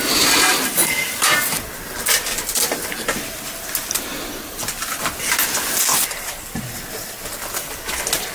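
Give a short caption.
Metal cookware being handled: a metal pan and trays clattering and scraping.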